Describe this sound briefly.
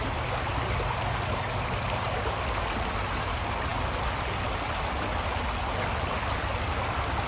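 Steady rush of a small creek flowing, with a low rumble underneath.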